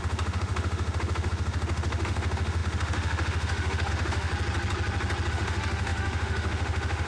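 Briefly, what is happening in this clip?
Polaris Sportsman ATV engine idling steadily and loudly at close range, with the CVT cover off and the clutch and belt turning. With a shim taken out of the clutch, the driven clutch still turns at idle: the hard-shifting, creeping-at-idle fault is not cured.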